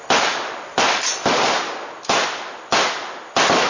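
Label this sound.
gunshot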